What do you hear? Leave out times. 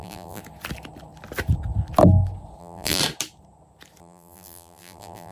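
Thick blue slime being pried out of a plastic mould and handled.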